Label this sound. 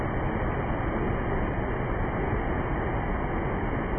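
waterfall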